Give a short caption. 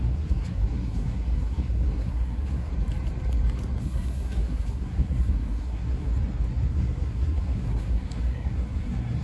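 Amtrak Acela train running along the track: a steady low rumble with a few faint clicks.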